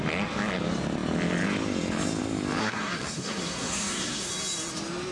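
Dirt bike engine on a motocross track, revving up and down as the throttle is worked, its pitch rising and falling repeatedly.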